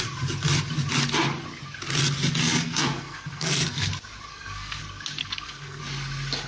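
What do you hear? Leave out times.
A knife cutting through a raw fennel bulb on a wooden chopping board: irregular crisp cuts and taps of the blade on the board, in clusters, over a steady low hum.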